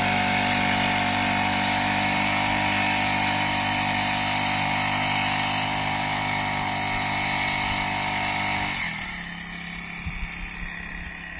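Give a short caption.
Small engine of a motorized backpack sprayer running steadily as it sprays.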